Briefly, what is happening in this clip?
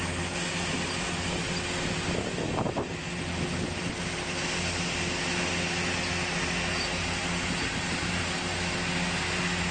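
Fendt 724 Vario tractor's six-cylinder diesel running steadily under load while its front and rear Krone EasyCut disc mowers spin through grass, a steady engine hum over a constant hiss.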